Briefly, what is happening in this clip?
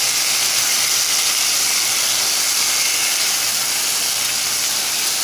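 Fish pieces sizzling as they fry in hot mustard oil in a pan.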